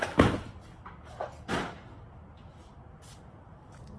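A few knocks and thumps of a large cardboard box being handled on concrete, the loudest about half a second in, then two lighter knocks a little over a second later.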